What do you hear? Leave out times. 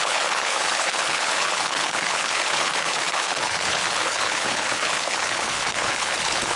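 Steady rain falling, a dense, even hiss dotted with scattered drop ticks.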